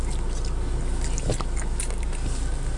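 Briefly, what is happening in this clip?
A person chewing a mouthful of cinnamon roll, with many small wet mouth clicks, over a steady low rumble.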